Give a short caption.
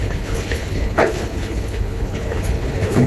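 Outdoor street ambience in a paved town square.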